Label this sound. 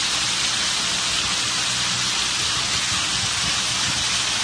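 waterfall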